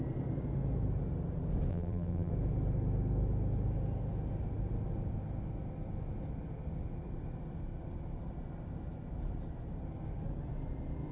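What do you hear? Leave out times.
MAN Lion's City G articulated bus (NG363, diesel) with a ZF EcoLife automatic gearbox, running under way: a heavy engine rumble with a drivetrain whine that rises and falls in pitch as the bus speeds up and slows down.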